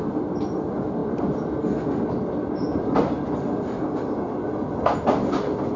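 Sakamoto Cable funicular car running downhill, heard from inside the car as a steady rumble of its wheels on the rails. A sharp click comes about two and a half seconds in and two more near the end.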